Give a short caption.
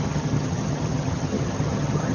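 A steady hiss with a low hum beneath it and no distinct events.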